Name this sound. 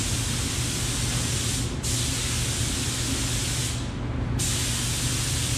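spray gun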